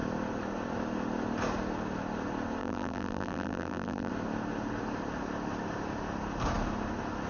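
Steady outdoor background noise with a low engine-like hum, broken by two short knocks: one under one and a half seconds in and a louder one, with a low thump, near the end.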